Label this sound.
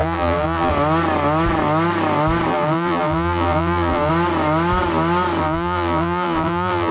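chainsaw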